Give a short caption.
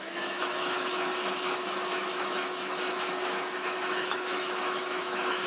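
Small handheld power tool spinning against the metal control sheave of a Shopsmith Mark V to clean it.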